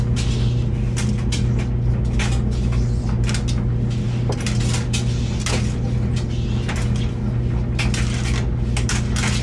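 Laundry machine running: a steady, low motor hum with frequent irregular clicks and knocks.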